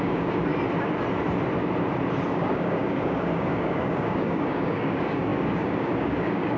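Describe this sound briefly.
MTR M-Train electric multiple unit running at speed, heard from inside the car: a steady rumble of wheels on rail with a faint low hum running through it.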